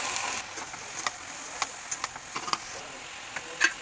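Kitchen sounds from a steel pan of chopped brinjal and tomato. A steady hiss stops abruptly about half a second in, followed by scattered sharp clicks and light knocks, the loudest just before the end.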